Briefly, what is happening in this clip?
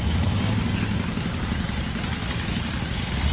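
Low, steady engine rumble of cars rolling slowly past at low revs.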